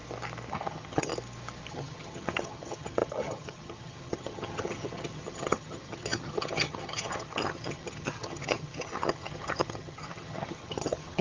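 Close-miked chewing and wet mouth sounds of someone eating natto rice, with irregular small clicks and scrapes of a wooden spoon against the bowl.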